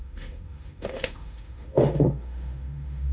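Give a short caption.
Scattered light clicks and taps from handling a stainless steel bowl of gym chalk blocks coated in cornstarch paste.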